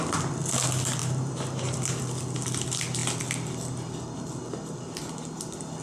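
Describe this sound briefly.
Crinkling and rustling of a padded mailer envelope being handled and worked open.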